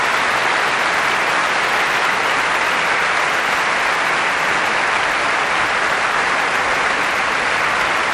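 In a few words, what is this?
audience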